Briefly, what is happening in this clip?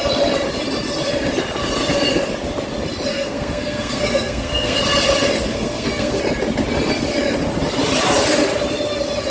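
Intermodal freight cars rolling past close by: a steady rumble and clatter of steel wheels on rail, with a sustained high squeal running through it and a few louder clunks.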